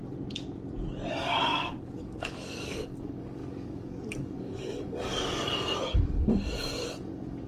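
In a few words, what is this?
breathing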